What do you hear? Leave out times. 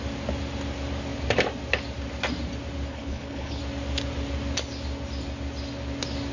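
A steel hoof knife scraping and paring packed dirt and dead sole from a horse's hoof, heard as scattered sharp scrapes and clicks.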